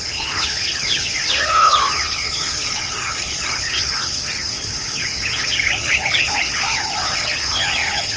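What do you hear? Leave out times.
Outdoor ambience of wild birds calling over a steady high-pitched insect drone.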